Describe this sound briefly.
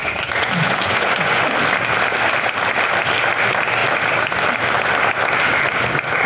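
Audience applauding after a speaker is introduced.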